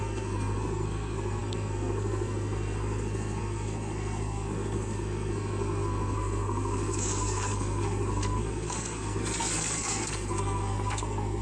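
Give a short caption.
Diesel engines of a JCB 3DX backhoe loader and a Mahindra tractor running steadily.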